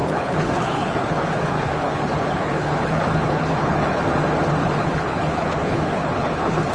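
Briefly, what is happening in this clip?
Steady road noise inside a moving car at highway speed: tyre and engine drone with a low hum.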